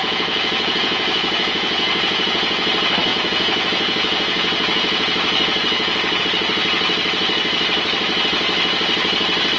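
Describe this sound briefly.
Large belt-driven sawmill band saw running steadily, its machinery giving an even drone with a steady high-pitched tone on top.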